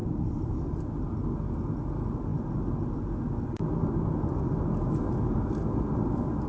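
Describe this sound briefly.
Steady road noise of a car being driven: a low, even rumble of engine and tyres on the road, with no change in speed.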